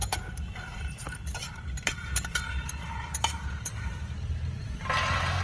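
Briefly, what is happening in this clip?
Metal spatula stirring and scraping raw peanuts as they dry-roast in a frying pan, with many small clinks and scrapes.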